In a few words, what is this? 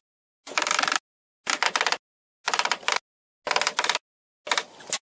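work noise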